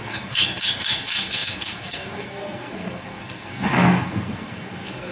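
Steel cable tray and its nuts and bolts being handled: a quick run of sharp metallic clicks, then one louder metal clatter about four seconds in.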